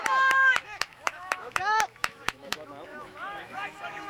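Hands clapping in a quick steady rhythm, about four claps a second for two and a half seconds, over loud shouting in the first second.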